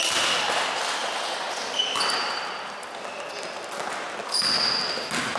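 Basketball sneakers squeaking on the gym court in short high chirps several times, with thuds of footfalls and the ball bouncing as players run the floor.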